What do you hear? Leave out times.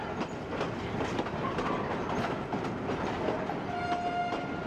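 Freight train of container flat wagons rolling past at close range: steady rumble and clatter of the wagon wheels on the track.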